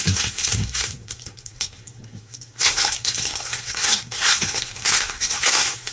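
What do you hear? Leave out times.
Foil wrapper of a trading card pack crinkling and tearing as it is opened by hand, in a string of short, faint rustles.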